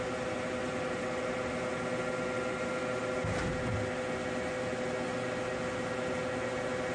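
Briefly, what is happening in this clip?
Haas SL-10 CNC lathe running a cycle.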